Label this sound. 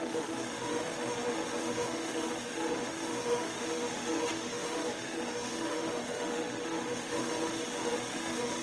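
lathe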